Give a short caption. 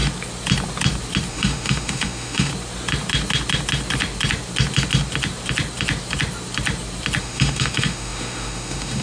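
Keystrokes on a custom mechanical keyboard's stabilized keys (spacebar, shift, enter and backspace), their stabilizers freshly lubricated.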